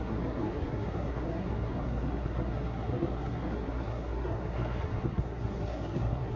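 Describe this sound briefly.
Running sound heard inside a Keikyu New 1000 series commuter train car with Toyo IGBT-VVVF equipment, the train moving at speed: an even rumble of wheels on rail with a steady hum and a few clicks.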